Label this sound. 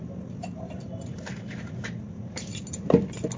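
metal utensils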